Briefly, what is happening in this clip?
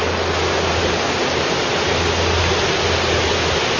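Steady, even hiss of open-air background noise, with a faint low rumble that comes and goes.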